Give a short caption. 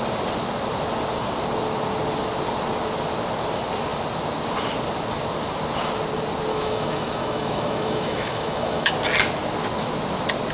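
Steady chorus of crickets and other insects: a continuous high buzz with a regular pulsing chirp.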